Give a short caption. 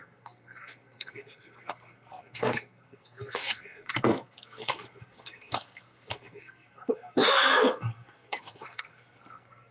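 Cardboard trading-card hobby box being handled and opened and its packs set down in a stack: scattered taps and knocks.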